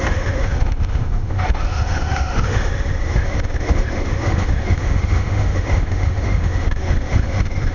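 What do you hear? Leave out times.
Traxxas Slash VXL RC truck driving across grass: its brushless motor whines, rising and falling in pitch with the throttle, over a heavy, steady low rumble.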